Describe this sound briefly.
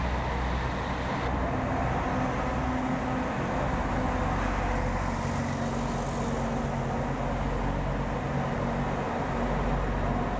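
Diesel engine of a CMA Flecha Azul coach running steadily as the bus pulls slowly into the terminal, with a few short hisses.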